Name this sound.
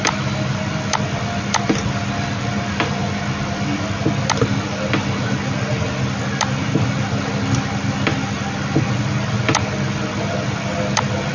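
mouse click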